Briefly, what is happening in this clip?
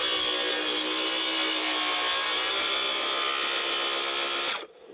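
Cordless circular saw cutting a wooden board in two runs.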